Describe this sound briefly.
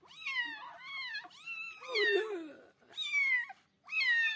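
Several young kittens mewing over and over in distress at their first bath in a bucket of water: a quick run of short, high cries, each falling in pitch, often overlapping.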